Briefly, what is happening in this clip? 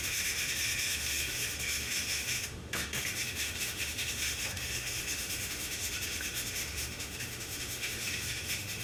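Eggs being beaten with a fork on a plate: a steady scraping of the fork across the plate.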